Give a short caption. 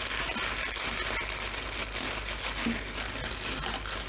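Tissue paper crinkling and rustling as hands pull it open.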